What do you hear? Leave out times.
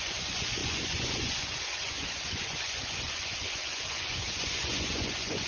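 Waterfall rushing close by: a steady hiss of falling water and spray, with gusts of wind buffeting the microphone.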